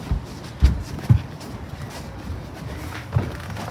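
Footsteps walking across a floor: a few soft, low thumps at uneven intervals.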